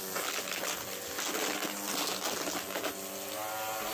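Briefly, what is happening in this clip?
Upright vacuum cleaner running over carpet, its motor hum shifting in pitch a few times, with repeated clattering and crunching as loose debris is sucked up.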